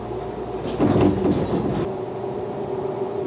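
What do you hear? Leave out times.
Inside a JR West 227 series electric train.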